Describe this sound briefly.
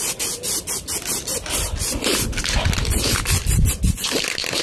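Black aerosol spray paint hissing from a Bosny spray can as it coats a motorcycle front fender. The hiss flutters in rapid short pulses throughout.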